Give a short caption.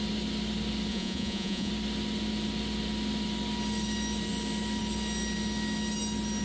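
Table saw running steadily while a sheet panel is ripped along the fence.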